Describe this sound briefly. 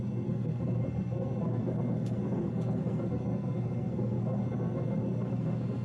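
Steady drone and rumble of a car driving, heard from inside the vehicle, with a constant low hum underneath.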